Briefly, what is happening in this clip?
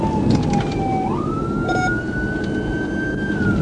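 Police car siren on a slow wail.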